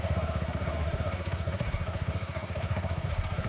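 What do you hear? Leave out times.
Yamaha NMAX 155's single-cylinder engine idling steadily with the CVT cover off, the variator pulley and drive belt spinning in the open, a steady whine over the engine's even pulse. The owner reckons the belt may be due for replacement.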